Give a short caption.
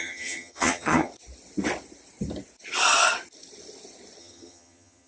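A string of short breathy vocal sounds from a woman: gasps and quick exhales with a few brief voiced ones.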